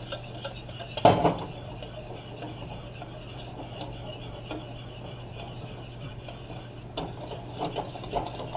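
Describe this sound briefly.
A utensil scraping and tapping against the inside of a stainless steel saucepan as a roux with pan drippings is stirred and cooked down into gravy.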